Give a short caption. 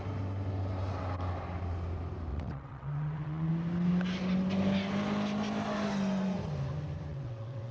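Sport motorcycle engines running hard as bikes pass through bends one after another.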